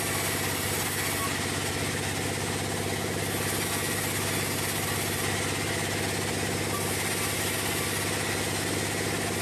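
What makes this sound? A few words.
band saw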